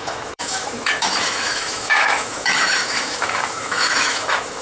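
Metal spatula scraping across a hot iron tawa as roasted peanuts and green chillies are scooped off it onto a steel plate, with a light sizzle of oil. The scraping strokes are loudest about two seconds in.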